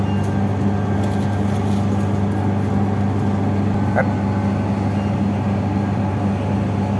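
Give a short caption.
Steady, even machine hum of running kitchen equipment.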